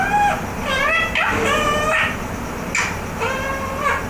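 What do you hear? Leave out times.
Indian ringneck parakeet vocalising in its talking voice.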